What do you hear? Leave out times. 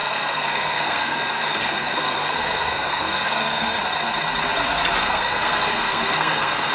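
Radio-controlled scale models of a CAT 740 articulated dump truck and a Zettelmeyer ZL 4001 wheel loader working, giving a steady engine-like drone with several held tones.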